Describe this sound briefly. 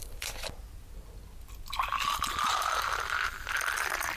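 Plastic bottle of Chilsung Cider lemon-lime soda being opened.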